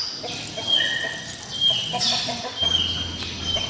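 Birds calling: a series of short, high, steady-pitched calls, about one a second, with a low hum in the last second.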